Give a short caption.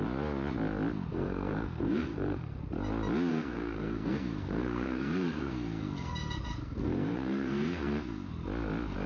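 Yamaha YZ250F's single-cylinder four-stroke engine revving up and down without pause as the throttle is worked through rough trail, with frequent knocks and clatter from the bike over the ground.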